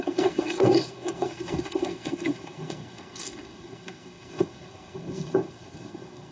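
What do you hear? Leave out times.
Gloved hands handling a new 12-volt starter solenoid and its wiring: scratchy rustling and small scattered clicks.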